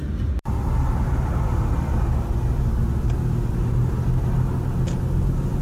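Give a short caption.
Steady low rumble of a car driving along a city road, its engine and tyre noise heard from inside the car.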